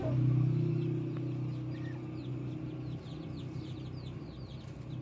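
A steady low engine hum, loudest at the start and fading over the first couple of seconds. Small birds chirp in the background in quick runs of short falling notes from about three seconds in.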